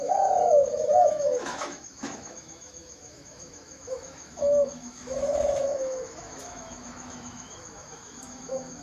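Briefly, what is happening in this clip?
Captive zebra doves (perkutut) cooing: repeated phrases of quick, bubbling rising-and-falling notes.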